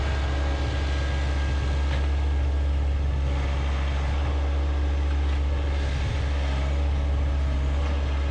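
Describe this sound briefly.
A motor vehicle's engine running steadily: an unbroken low drone with a few faint clicks.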